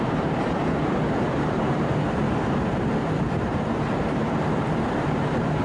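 V/Line VLocity diesel multiple unit running past slowly on the station tracks: a steady diesel engine rumble and hum mixed with rolling wheel noise.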